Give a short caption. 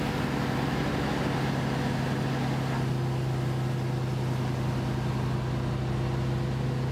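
Motor vessel's engine running steadily under way, a constant low drone, with the rush of water along the hull.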